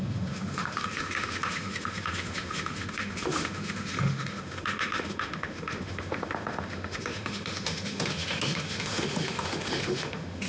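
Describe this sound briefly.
A metal spoon stirring thick chocolate brownie batter in a ceramic bowl, with irregular scraping and clinking against the bowl.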